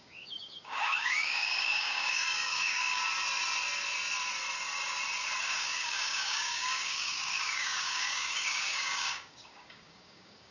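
Circular saw starting up with a rising whine, then cutting through a wooden board for about seven seconds, its pitch dipping slightly under load, before it stops suddenly near the end.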